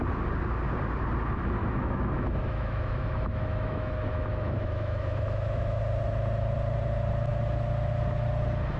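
Stock exhaust of a 2021 Subaru WRX STI's turbocharged 2.5-litre boxer four, heard from the tailpipes while driving: a deep rumble with a steady tone that climbs slowly over several seconds, then drops away near the end as the throttle comes off or the car shifts. Road and wind noise on the rear-mounted camera run under it.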